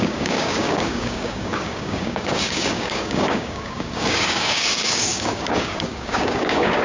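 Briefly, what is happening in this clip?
Irregular rustling and sliding of a large sheet of print media under hands as it is smoothed and lined up on a cold laminator's feed table, with a few sharp clicks.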